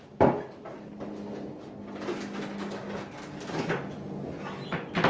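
A kitchen cupboard door opened and shut: a sharp knock about half a second in, fainter knocks and rummaging after it, and another knock near the end.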